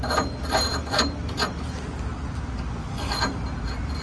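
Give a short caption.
A socket wrench ratcheting.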